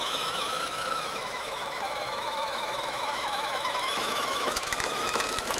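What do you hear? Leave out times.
Bigfoot Power Wheels ride-on toy truck's electric drive motors and gearbox whining as it drives, the pitch rising and falling over and over as its speed changes, with a few knocks.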